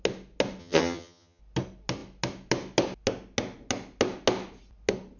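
Small hammer tapping brass escutcheon pins through a metal runner into the wooden wall of a beehive brood box. It is a series of sharp taps: four, a short pause about half a second in, then a quicker run of about three a second.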